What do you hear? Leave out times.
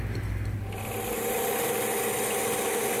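Bench drill press spinning a wire brush wheel, whirring steadily while the rusty steel bayonet blade is held against it and scraped clean of rust and patina.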